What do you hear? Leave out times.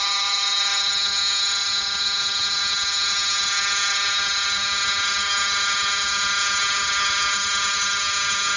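AC TIG welding arc on aluminum, a steady electric buzz that holds its pitch throughout, with slight swells in loudness.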